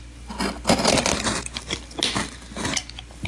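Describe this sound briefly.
Utility knife blade scraping and cutting through a leather boot upper: irregular sharp clicks and scratches.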